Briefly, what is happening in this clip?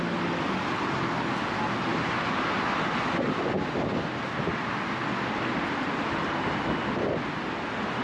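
Steady road traffic noise from cars passing on a busy multi-lane street.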